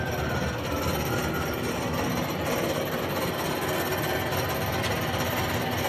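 Harrison 155 centre lathe running under power, a steady fast mechanical rattle from its drive.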